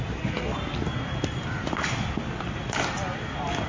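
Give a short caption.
Cricket balls being struck by bats and pitching in the practice nets.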